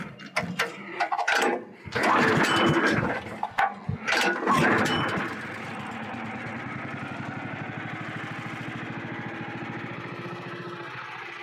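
Small gasoline engine of a Woodland Mills HM130 portable sawmill being started: it fires unevenly in loud, irregular bursts for about five seconds, then settles into a steady, even run.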